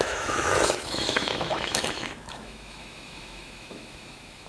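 Sipping and slurping hot oolong tea from small tasting cups, a noisy slurp with a few light clicks lasting about two and a half seconds, then quiet room tone.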